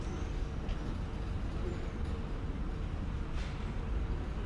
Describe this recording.
pedestrians, two women talking, construction works in the distance, the city, the country & me: june 18, 2013